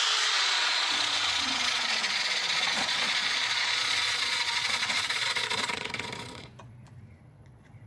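Angle grinder with a cutoff wheel notching a small steel part: a steady, loud grinding hiss that fades out about six and a half seconds in, followed by a few light metal clicks as the part is handled.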